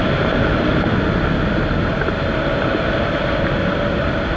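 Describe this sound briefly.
Steady rush of wind over a camera mounted on a hang glider's wing in flight.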